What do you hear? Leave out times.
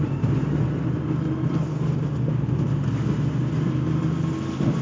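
Motorcycle engine running under way on a rough dirt road, its revs rising and falling several times with the throttle.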